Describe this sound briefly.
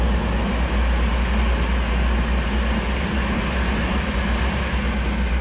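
LNER InterCity 225 express of Mark 4 coaches passing at speed on the electrified main line: a rushing roar of wheels on rail with a deep rumble.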